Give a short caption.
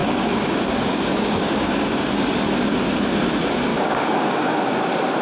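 The small turbojet engines of a subscale research jet running steadily on the ground: an even rushing noise with a thin high whine on top.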